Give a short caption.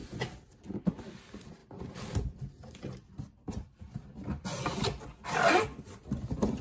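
Cardboard shipping carton being opened and handled.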